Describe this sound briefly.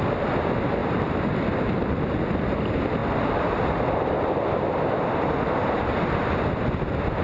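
Steady, loud rush of air buffeting the microphone of a camera mounted on a hang glider's wing in flight.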